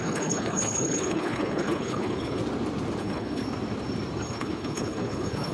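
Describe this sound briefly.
Ride-on miniature railway cars rolling along the track: a steady rumble of small steel wheels on the rails.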